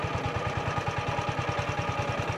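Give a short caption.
Boat engine running steadily with an even, rapid beat.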